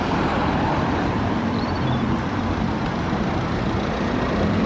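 Double-decker city bus engine running, amid steady street traffic noise; the low engine hum grows a little stronger near the end.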